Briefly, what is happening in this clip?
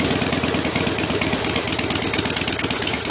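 Harley-Davidson Softail Night Train's V-twin engine idling steadily.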